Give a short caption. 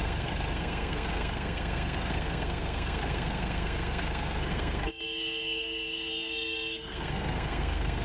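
A museum toy train's engine running with a steady hum.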